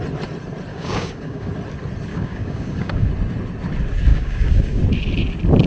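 Sled runners rumbling and scraping over packed snow during a fast downhill run, with wind buffeting the microphone; the rumble grows louder in the second half.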